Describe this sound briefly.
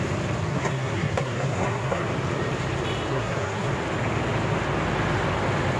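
Chicken in kremes batter deep-frying in a wok of hot oil, sizzling and bubbling steadily, over a steady low rumble.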